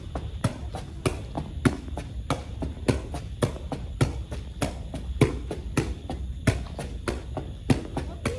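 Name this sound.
takraw ball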